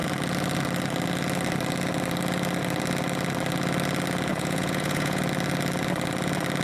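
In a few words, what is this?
dragster engine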